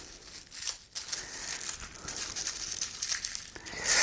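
Plastic packaging crinkling and rustling as it is handled and pulled off a figure part, louder near the end.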